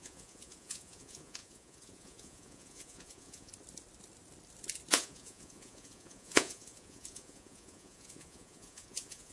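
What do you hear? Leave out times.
Wood campfire crackling: irregular sharp pops and snaps over a faint steady hiss, with a few much louder pops scattered through.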